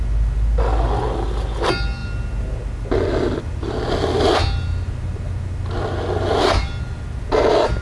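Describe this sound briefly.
A small metal palette knife scraping across a canvas, dragging thick clear tar gel and acrylic paint, in about five separate strokes, several ending in a sharper scrape.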